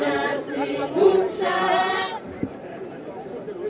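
A group of voices singing a traditional Swazi chant together, breaking off about two and a half seconds in and leaving only faint crowd murmur.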